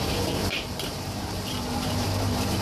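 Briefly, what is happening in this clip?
Metal spatula scraping and clanking against a steel wok as fried rice is stir-fried and tossed.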